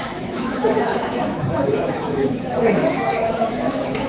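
Guests chattering, several voices talking over one another in a large hall.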